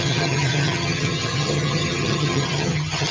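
Water running from a kitchen tap in a steady rush, briefly interrupted about three seconds in.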